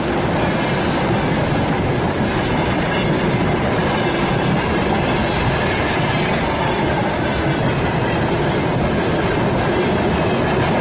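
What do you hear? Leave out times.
Freight train wagons, tank cars and open gondolas, rolling past close at track level, their steel wheels clattering over the rail joints in a steady loud rumble.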